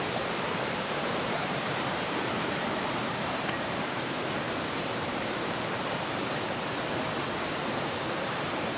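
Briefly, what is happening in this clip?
Steady rush of a fast-flowing river running over rocks, an even noise that does not change.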